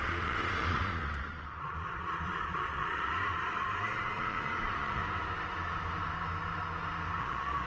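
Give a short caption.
Snowmobile engine and track running at speed, heard from on the sled, the engine pitch rising and falling with the throttle.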